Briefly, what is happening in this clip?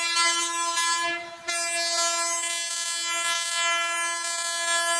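Horn of an Indian Railways WAP-7 electric locomotive.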